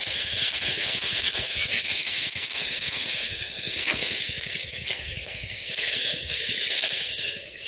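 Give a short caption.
Dry cut wheat straw rustling and crackling as armfuls of stalks are grabbed and gathered into bundles by hand: a continuous, crisp, high-pitched rustle made of many small crackles.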